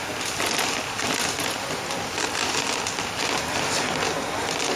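Irregular sharp crackles and clicks over a steady low rumble, heard from inside a moving vehicle.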